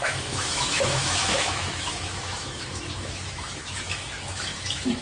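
Water running from a handheld shower and splashing over a wet long-haired cat being bathed, heaviest about a second in.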